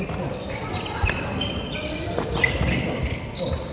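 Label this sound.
badminton shuttlecock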